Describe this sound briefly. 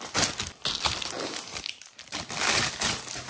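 Plastic mailer bag and clear plastic item bags crinkling and rustling in irregular bursts as a parcel is unpacked by hand.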